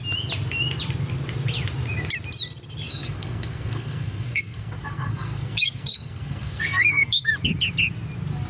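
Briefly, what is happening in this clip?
Oriental magpie-robin (kacer) singing loudly in runs of rapid, varied whistled phrases broken by short pauses, over a steady low hum.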